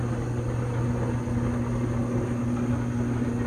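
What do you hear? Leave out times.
Burning electrical substation: a steady low rumbling hum with a buzzing tone, even throughout with no bangs.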